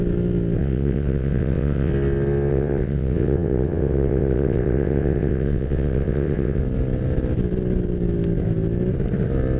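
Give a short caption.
Onboard sound of a Yamaha Jupiter MX underbone motorcycle's single-cylinder four-stroke engine, bored up to 177 cc with a 62 mm piston, running under way. The note climbs with the revs and drops sharply several times as the bike pulls along.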